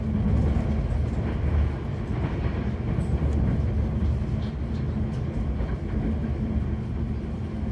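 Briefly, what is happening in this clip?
Steady running noise of a commuter train heard from inside the carriage: wheels on the rails and a continuous low rumble.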